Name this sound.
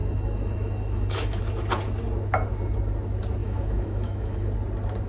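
glass dish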